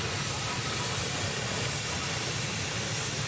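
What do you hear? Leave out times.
Steam traction engine running with a steady hiss of steam.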